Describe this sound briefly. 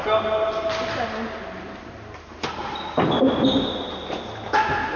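Real tennis rally.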